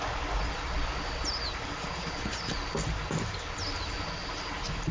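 Small scissors snipping yarn: a couple of sharp snips about two and a half seconds in and another near the end. Behind them a steady high tone and a few short falling chirps.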